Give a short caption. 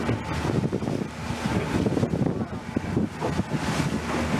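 Wind buffeting the microphone aboard a moving motorboat, with the engine's steady low hum underneath and water rushing past the hull.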